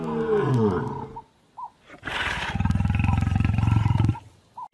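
Lion roaring: a falling moan in the first second and a half, then a louder, rough, pulsing roar from about two seconds in that lasts about two seconds.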